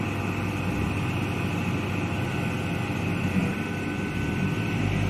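Rice combine harvester's diesel engine running steadily while the machine is stuck in deep mud.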